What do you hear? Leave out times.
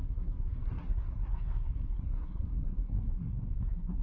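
Car driving slowly over a rough unpaved road: a steady low rumble of engine and tyres, with scattered light ticks.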